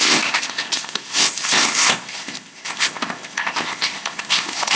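A cardboard-backed plastic blister pack being torn open by hand: a run of crinkling and ripping, loudest in the first two seconds.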